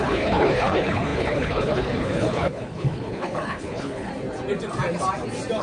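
Crowd chatter: many people talking at once. About two seconds in it changes abruptly to quieter voices, with one brief knock just after.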